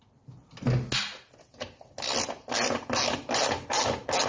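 Ratchet wrench on an extension turning the centre nut of the air cleaner lid. It clicks in quick, even strokes, about three a second, from about two seconds in. A couple of knocks come about a second in.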